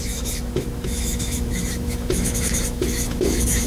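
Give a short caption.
Dry-erase marker writing on a whiteboard: short, irregular squeaks and scratches as the letters are stroked.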